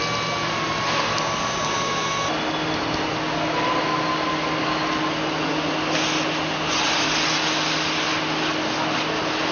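Steady factory-floor machinery hum with a few constant tones. The mix of tones changes about two and a half seconds in.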